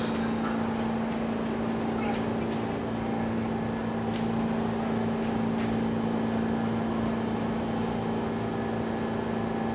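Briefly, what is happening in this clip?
Pullman Standard R46 subway train standing at the platform with its doors open, giving a steady hum.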